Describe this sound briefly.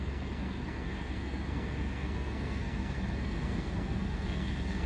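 Class 56 diesel-electric freight locomotive passing at speed with a train of engineering wagons.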